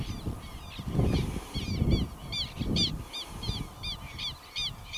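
A bird calling over and over in short, harsh, arching notes, about three a second, under low, irregular rumbles that come and go.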